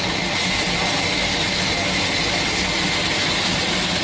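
Steady roar of high-flame gas burners under karahi pans, with the chicken and liquid boiling hard in the pans.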